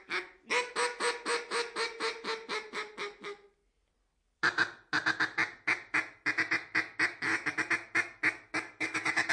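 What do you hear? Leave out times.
Siren Mythology double-reed duck call blown in mallard hen calling.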